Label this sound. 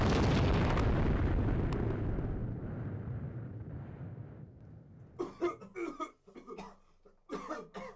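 explosion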